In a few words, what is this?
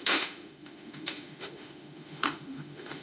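toy blaster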